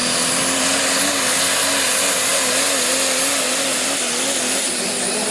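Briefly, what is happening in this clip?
Super Stock diesel 4WD pulling truck at full throttle under the sled, its engine holding one steady high pitch.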